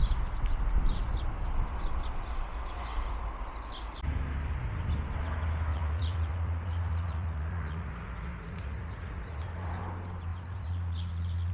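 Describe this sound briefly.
Outdoor ambience.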